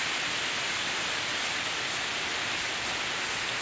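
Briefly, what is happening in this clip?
Hiilawe Falls pouring down a cliff face and spattering into the plunge pool below: a steady, even rushing hiss.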